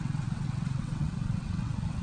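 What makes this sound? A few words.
engine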